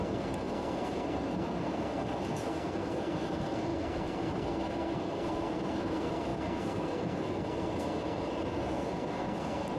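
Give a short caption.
Passenger car of a moving suburban train running at speed, its wheels rumbling steadily on the track.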